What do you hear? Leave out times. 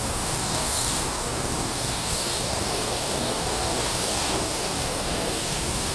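Steady hiss of background noise with a low hum, unchanging throughout.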